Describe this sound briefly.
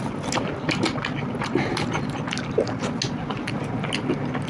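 Eating sounds from two people eating paratha and potato curry by hand: chewing and wet mouth clicks, with flatbread being torn and occasional light taps, irregular throughout, over a steady low hum.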